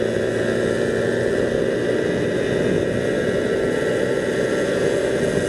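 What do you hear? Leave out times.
Motorcycle engine running as the bike rides along at a fairly steady speed.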